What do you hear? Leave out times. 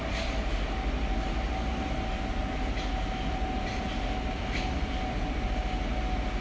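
Tokyo Metro 02 series subway train running at speed, heard from inside a passenger car: steady rumble and rolling noise with faint clicks of the wheels over rail joints.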